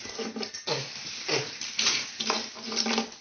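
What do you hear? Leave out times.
Die-cast toy cars clicking and clattering as they are set down and moved on a tabletop beside a plastic playset.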